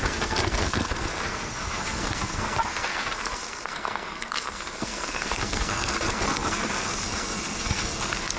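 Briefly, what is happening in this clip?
Bird Aeris 145 mountain bike riding down a trail, heard from an on-board GoPro: a steady rush of tyre and wind noise buffeting the microphone, broken by frequent sharp clicks and knocks as the bike rattles over bumps.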